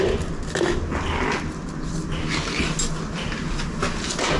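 Handling of small parts, most likely plastic wiring connectors and clips: a few sharp clicks and knocks, the loudest near the end, with light rustling between.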